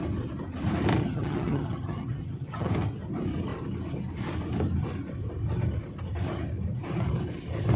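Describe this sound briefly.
GE U20C diesel-electric locomotive running along the line, heard from its outside walkway: a steady low engine drone mixed with rail and running-gear clatter, swelling and fading unevenly with wind buffeting the microphone.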